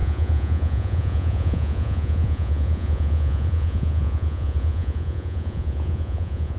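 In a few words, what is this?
ferry engine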